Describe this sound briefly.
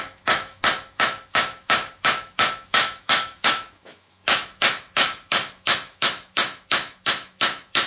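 Blacksmith's hand hammer striking red-hot steel bar on an anvil.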